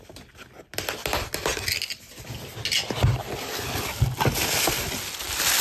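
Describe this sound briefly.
Wrapping being handled and unwrapped, with irregular rustling and crinkling and many small clicks and knocks of items being picked up and set down.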